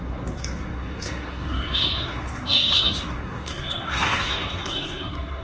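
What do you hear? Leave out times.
Eating by hand: fingers mixing and squishing rice and curry on a steel plate, with wet mouth and chewing sounds.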